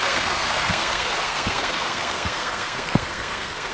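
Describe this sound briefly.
Small freshwater cascade spilling over a flat rock slab into a creek pool.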